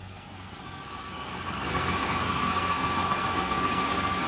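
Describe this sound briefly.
Massey Ferguson 385 diesel tractor running steadily at work, driving a belt-powered wheat thresher, with a steady high whine over the engine's drone.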